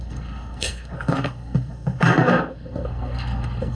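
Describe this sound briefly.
Sparse small clicks and snaps from handling a swivel and monofilament fishing line.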